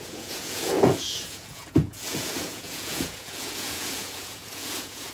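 Rummaging among shoes and bags on the floor: soft rustling and knocking, with one sharp knock about two seconds in.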